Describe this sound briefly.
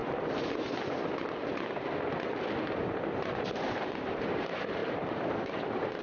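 New Year's Eve fireworks and firecrackers going off across a wide area at once: countless overlapping bangs and pops merging into a steady, dense crackle.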